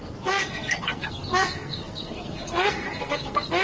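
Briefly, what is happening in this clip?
Ducks calling.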